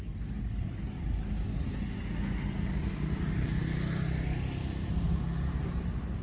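A motor vehicle passing, its engine and tyre noise swelling in the middle and easing off, over a steady low rumble.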